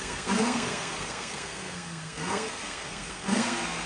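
Infiniti G35 sedan's 3.5-litre V6 on its stock exhaust, idling with three short throttle blips, each rising and falling in pitch. This is the car before its muffler delete.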